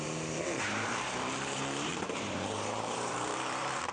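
Turbo-diesel Isuzu D-Max drag trucks' engines running hard. The pitch holds steady and then steps to new levels, and a loud rushing noise builds from about a second in.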